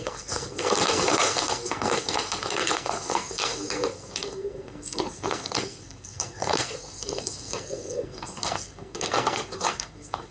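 Clear plastic bag of muffin mix crinkling and rustling in irregular crackles as it is shaken out over a plastic bowl and then crumpled in the hands.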